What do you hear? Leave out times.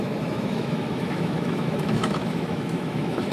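Car driving over a dirt road, heard from inside the cabin: steady low road and engine noise, with scattered small clicks and rattles.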